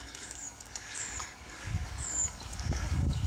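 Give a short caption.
A few short, high chirps of birds and some low thuds over a quiet outdoor background.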